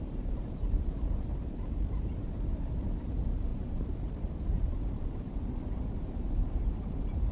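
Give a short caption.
Wind buffeting the microphone in a constant low rumble.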